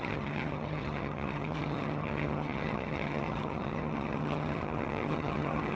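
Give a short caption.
Steady noise of small waves lapping in shallow water, mixed with light wind on the microphone.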